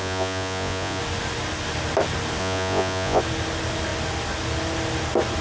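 Wooden chess pieces set down on a wooden chessboard: a few light taps and two sharper knocks, one about a third of the way in and one near the end, over a steady low hiss.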